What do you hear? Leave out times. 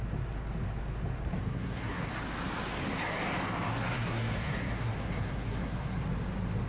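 Heavy rain drumming on a car's roof and windscreen, heard from inside the car as a steady low rumble.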